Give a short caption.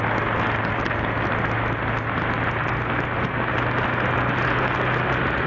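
Heavy wind noise on an action camera's microphone while a Yamaha TDM parallel-twin motorcycle is ridden at steady speed, its engine a steady low hum under the wind.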